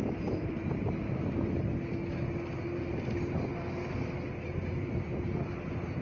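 Bus engine and road noise heard from inside a moving bus on a hill road: a steady rumble with a faint steady hum.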